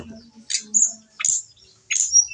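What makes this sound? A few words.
flycatcher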